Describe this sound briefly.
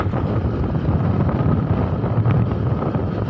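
Wind buffeting the microphone over the steady rumble of a moving vehicle on the road.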